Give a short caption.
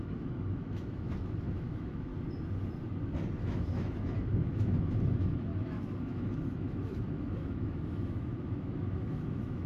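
Inside a 1987 Valmet-Strömberg MLNRV2 thyristor-controlled articulated tram running on street track: a steady rumble of wheels and running gear.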